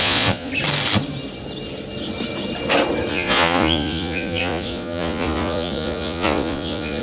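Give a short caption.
Stick-welding arc crackling in short bursts as tack welds are struck.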